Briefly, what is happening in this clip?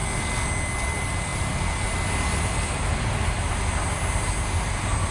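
Freight train of covered boxcars passing close by, its wheels clicking rapidly over the rail joints above a heavy rumble.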